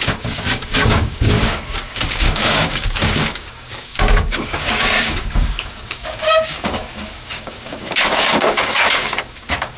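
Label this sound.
attic hatch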